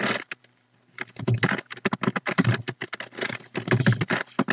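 Typing on a computer keyboard: a short burst of keystrokes, a pause of about a second, then a fast, steady run of keystrokes that stops just before the end.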